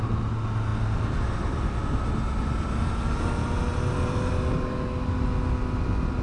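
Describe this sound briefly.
Yamaha MT-09 SP inline three-cylinder engine running under way, heard with the rider. Its pitch climbs slowly and drops in steps several times as the throttle and gears change, over a steady rush of wind and road noise.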